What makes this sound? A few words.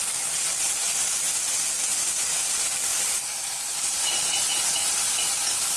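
frying pan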